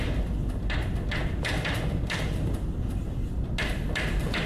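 Chalk writing on a blackboard: a run of short scratching strokes and taps, with a pause of about a second and a half in the middle.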